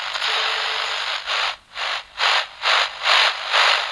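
A rubbing, scraping noise: a continuous hiss for about a second and a half, then about six rhythmic strokes, a little over two a second.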